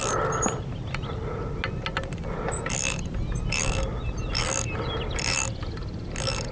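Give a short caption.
Socket ratchet clicking in short runs as it turns the fitting on a small wind turbine generator's shaft.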